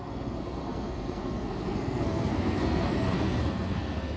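GBRf Class 69 diesel-electric locomotive, with its EMD 710 two-stroke V12 engine, running light engine and passing close by. The rumble of engine and wheels builds to its loudest about three seconds in, then starts to fade.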